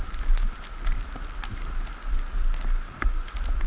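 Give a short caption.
Slow movement over packed snow: irregular crunching and scattered clicks of gear and boots on snow, over a steady low rumble on the microphone and a faint steady whine.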